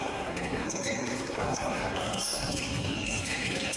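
Basketball game on a hardwood gym floor: sneakers squeaking in short high chirps and the ball bouncing, with players' voices in the echoing hall.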